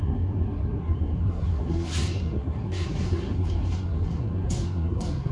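Steady low room hum, with a few faint soft shuffles and steps as a person gets up from an exercise mat and walks away barefoot.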